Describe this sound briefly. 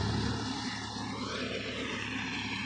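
Tractor engine running steadily as it works a wheat harvest.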